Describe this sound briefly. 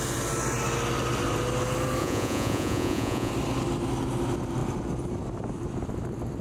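Modified ATV engine in a tractor-pull run.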